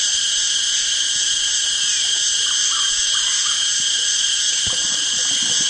Crickets in forest. Mono track. Recorded on field in Nilgiri forests in India.
frogs, field-recording, forest, ambient, india, ambiance, western-ghats, morning, ambience, crickets, nature, nilgiris